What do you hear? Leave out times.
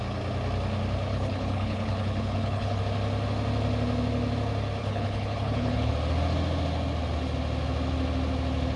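Heavy diesel earthmoving engine running steadily.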